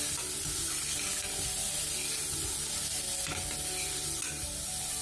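A steel spoon stirring corn, onion and spices frying in ghee in an aluminium pressure cooker: a steady sizzle with sharp clicks of the spoon against the pan, the loudest near the end.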